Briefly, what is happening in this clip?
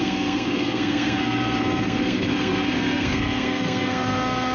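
Electric circulation fan running steadily: a constant mechanical hum with several unchanging tones in it, and a few faint clicks.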